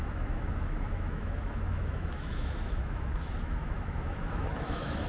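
Steady outdoor background noise: a low rumble with a faint hiss above it and no distinct event.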